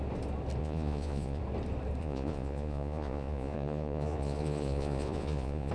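Inside a KiHa 185-series diesel railcar running at speed: a steady low drone from the engine and wheels on the rail, with scattered clicks and rattles from the track. The sound grows a little louder about three and a half seconds in.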